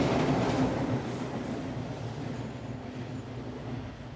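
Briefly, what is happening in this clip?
EF210 electric locomotive passing close.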